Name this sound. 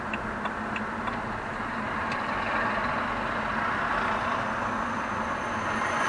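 car indicator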